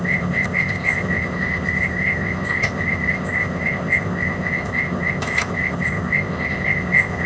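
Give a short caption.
A steady, evenly pulsing high chirp like an insect's, over a low steady hum. Sparse faint clicks come from a Lishi LW4 pick-decoder working the pins of a Lockwood pin-tumbler lock.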